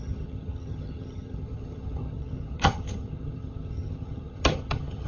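Plastic handset of a corded desk telephone handled by a toddler, giving three sharp knocks: one about two and a half seconds in and two close together near the end, over a steady low hum.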